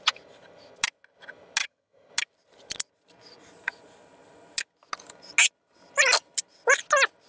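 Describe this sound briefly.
Pneumatic nail gun shooting nails into the wooden roof of a birdhouse: a long run of sharp, separate shots and knocks, irregularly spaced.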